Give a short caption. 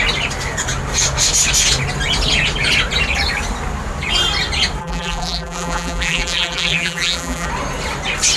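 Pet budgerigar chirping and chattering: bursts of quick, high warbling chirps and clicks that come and go.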